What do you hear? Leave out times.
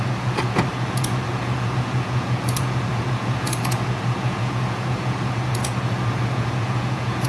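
Computer mouse clicks.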